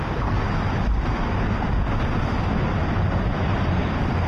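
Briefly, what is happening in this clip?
Steady outdoor city noise: a continuous wash of traffic with wind on the microphone.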